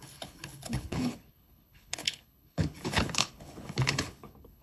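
Kitchen clatter: a whisk clicking against a stainless steel bowl as eggs are beaten, then, after a short lull, chocolate pieces clattering into a plastic measuring cup in irregular clicks.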